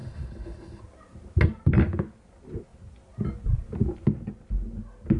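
A handful of short knocks and clatters from eating at a table with a spoon and ceramic bowl: a pair about one and a half seconds in, a cluster around the middle, and one more near the end.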